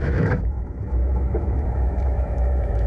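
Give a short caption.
Steady underwater rumble of water rushing past a towed camera housing, with the continuous hum of the towing boat's motor carried through the water.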